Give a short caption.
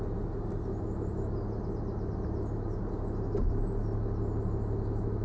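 Land Rover Discovery 4 crawling downhill in low range, heard from inside the cabin: a steady low engine drone as the engine holds the vehicle back on the descent.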